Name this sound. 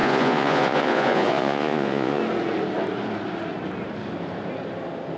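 race car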